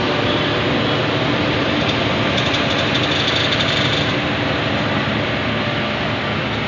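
A steady machine hum under a broad even hiss, with brief light crackles in the middle.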